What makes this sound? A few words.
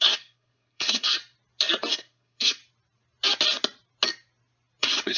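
ghost box app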